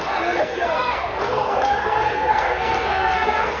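Wrestling crowd in a hall chattering and shouting after a big slam, many voices overlapping, with one drawn-out shout held through the middle.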